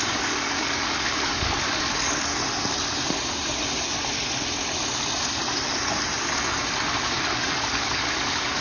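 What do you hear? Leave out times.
Small rock waterfall spilling into a swimming pool: a steady trickle and splash of falling water.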